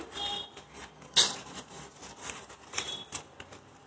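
A small paper sachet being unfolded by hand: faint paper crinkling and rustling in short scattered crackles, the loudest a little over a second in.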